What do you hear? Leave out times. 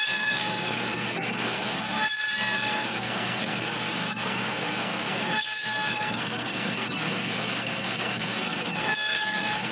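Table saw running steadily, its blade cutting a row of evenly spaced shallow notches into a wooden board.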